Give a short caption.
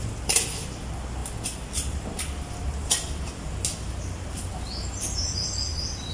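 Scattered sharp clicks and snaps from hands working among plants and soil while planting sweet potatoes.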